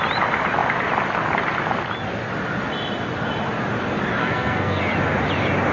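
Cricket ground crowd noise: a steady din of many voices. A few short high whistles come near the end.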